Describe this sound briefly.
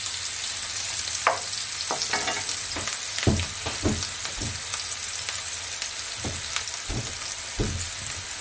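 Sliced onion and green chilli sizzling in hot oil in a nonstick frying pan, a steady hiss.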